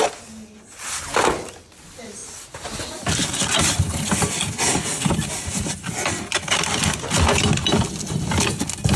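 Rummaging through a cardboard box of odds and ends: rustling and handling noise, with a sharp knock about one and a half seconds in, then a run of irregular clinks and knocks as clay pottery pieces and a metal tray are shifted about.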